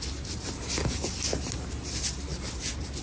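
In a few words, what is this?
needlework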